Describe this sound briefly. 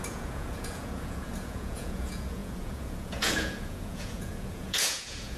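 Small metal transmission parts being handled as a valve is worked out of the pump: scattered light clicks and taps.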